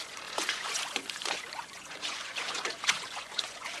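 Water splashing and lapping along a moving boat's hull, with many small irregular splashes over a steady hiss.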